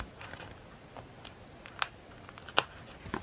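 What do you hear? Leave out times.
A sticker being peeled off its backing sheet and the sheet handled: a scatter of small paper crackles and ticks.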